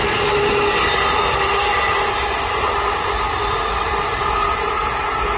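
Amtrak passenger train of Amfleet coaches running away down the tracks, its wheel-on-rail rumble fading as the last cars recede.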